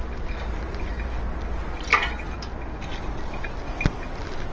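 Brewed coffee dripping from a pour-over dripper's paper filter into a glass server as the bed drains, with a couple of brief taps, the louder one near the end.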